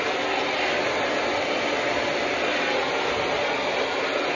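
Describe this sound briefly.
Handheld hair dryer running steadily, blowing hot air through hair as it is brushed dry: an even rush of air with a constant motor hum beneath it.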